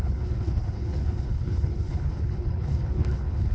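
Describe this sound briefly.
Steady road and engine rumble inside a moving car's cabin.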